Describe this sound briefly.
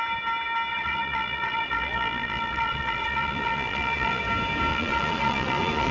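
Railway crossing warning bell sounding steadily while an electric commuter train passes over the crossing.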